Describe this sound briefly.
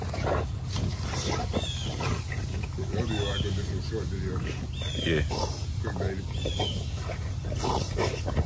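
Two male American bully dogs growling while they fight, with rough, irregular snarls and a few short high calls through the scuffle.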